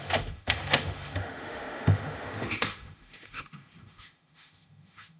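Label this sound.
printer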